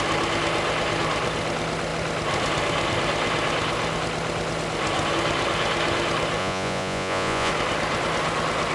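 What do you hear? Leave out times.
1955 Allis-Chalmers WD-45's six-cylinder diesel engine idling steadily.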